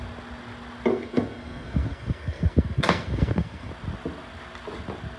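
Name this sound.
vinyl flooring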